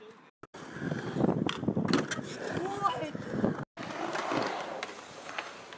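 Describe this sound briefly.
Skateboards rolling and clacking on wooden ramps and concrete, with sharp board and truck impacts.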